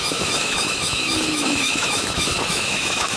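Soft, irregular footsteps of several people walking in sandals on a dirt path through grass, over a steady high-pitched background buzz, with a sharper click near the end.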